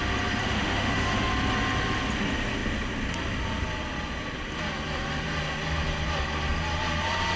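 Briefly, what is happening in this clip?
Side-by-side UTV's engine and drivetrain running while driving along a dirt trail, heard from the driver's seat.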